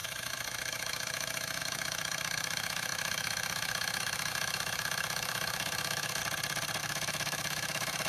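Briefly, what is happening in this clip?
Wilesco D10 toy stationary steam engine running steadily: a fast, even chuffing from the small cylinder as the flywheel spins. Its vibration makes it rattle loudly on the ceramic tile it is sitting on.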